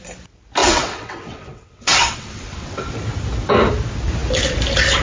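Kitchen handling while making a matcha drink: a few sharp knocks of glass and utensils on the counter, then from about four and a half seconds in a steady pour of liquid into a glass bottle, its tone rising slightly as it fills.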